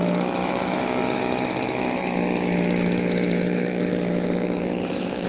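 Electric motor and propeller of a Flightline 1200 mm Spitfire RC model plane in flight, a steady drone.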